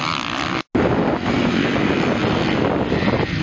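Several motocross dirt bikes racing, their engines running loud and revving up and down. The sound drops out for a moment about a second in.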